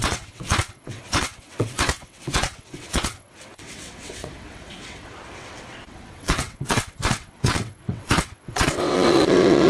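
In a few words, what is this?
nail gun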